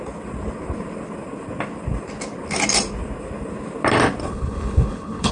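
Metal clinks and a short rattle as the long through-bolts are unscrewed from a cooler fan motor's casing and a freed bolt is set down on the floor. A few separate clinks, the loudest about four seconds in.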